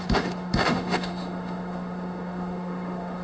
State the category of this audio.
Sound effects > Objects / House appliances